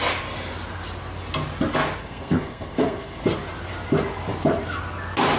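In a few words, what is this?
wood knocks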